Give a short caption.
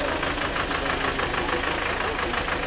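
Backhoe loader's diesel engine idling, a steady fast knocking chug.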